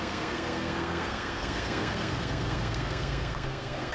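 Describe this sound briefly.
Steady background din of a busy pho shop.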